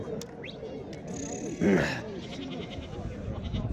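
A goat bleats once, loudly and briefly, about halfway through, over a steady background of men's voices.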